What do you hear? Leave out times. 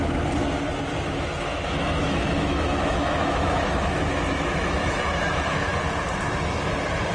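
Jet engines of an Airbus A320 running steadily and loudly as the airliner rolls along a rain-soaked runway, mixed with a continuous hiss of spray and rain.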